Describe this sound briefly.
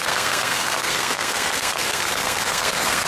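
Steady rain falling, an even, dense patter of drops.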